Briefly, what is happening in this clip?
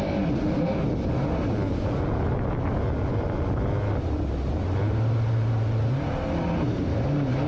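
Stand-up jet ski engine running under way, its pitch rising and falling over and over as the throttle is worked, over a steady hiss.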